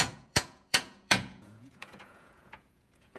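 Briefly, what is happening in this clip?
Hammer blows on the steel of the rear suspension while the rear shock absorber is being freed.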